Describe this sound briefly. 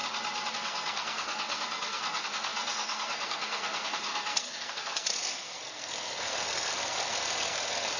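Large diesel engine running loudly on a test stand.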